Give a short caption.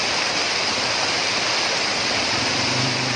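Mountain stream rushing over boulders: a steady, unbroken white-water rush.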